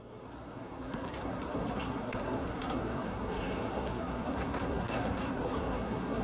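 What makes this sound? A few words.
impact wrench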